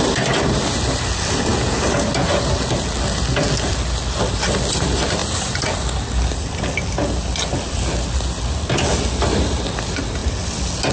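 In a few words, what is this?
grilling meat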